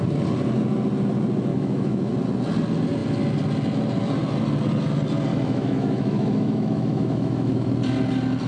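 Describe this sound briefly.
Loud, sustained distorted electric-guitar drone and feedback from a guitar laid on the stage floor and worked through effects pedals into amplifier stacks.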